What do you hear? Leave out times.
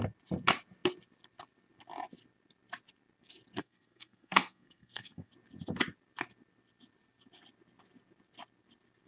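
Stack of trading cards being thumbed through by hand: a faint, irregular run of clicks and snaps as card edges slip and flick past each other.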